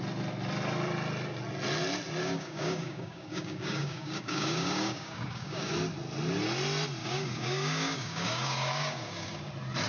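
Lifted mud-bog truck's engine revving hard, its pitch climbing and falling again and again as the throttle is worked, over a loud steady hiss.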